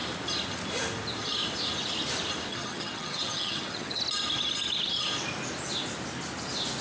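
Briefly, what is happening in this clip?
Wings flapping as a mourning dove and small birds flutter up off a ground feeder.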